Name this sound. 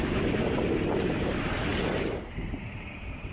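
wind and water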